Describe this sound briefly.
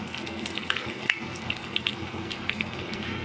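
Breaded chicken kebabs shallow-frying in oil on a low flame.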